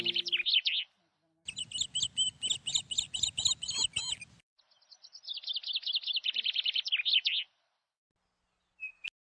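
Small songbird chirping in three runs of rapid high trills, each one to three seconds long with short gaps between, and a couple of faint chirps near the end. A soft harp-like tune fades out under the first run.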